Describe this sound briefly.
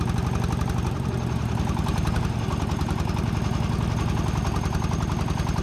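Single-cylinder diesel engine of a công nông farm truck running with a rapid, even chugging beat.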